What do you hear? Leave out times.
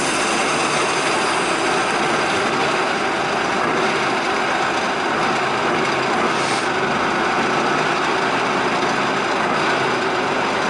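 Tatra 813 6x6 trial truck's diesel engine running and pulling at low speed through mud. Short air hisses come a few times.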